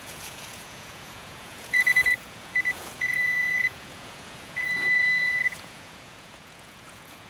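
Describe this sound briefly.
Metal-detecting pinpointer probe sounding a steady high beep in on-and-off bursts of varying length as it is moved through the hole, signalling metal in the soil.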